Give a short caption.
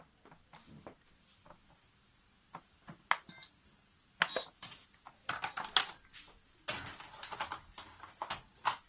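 Irregular clicks, knocks and light rattles of a white metal three-tier trolley being handled and having objects set on its shelves, with some rustling between them.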